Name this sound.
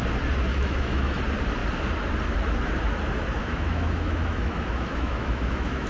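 traffic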